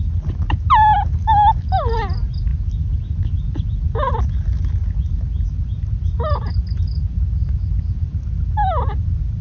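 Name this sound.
monkey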